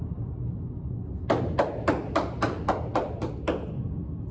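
A rubber handball bounced on the court floor by hand, about nine even bounces in a little over two seconds starting about one and a half seconds in, each echoing off the court walls.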